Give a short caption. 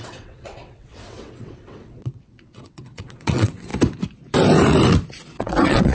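A delivery parcel's packaging being torn and handled.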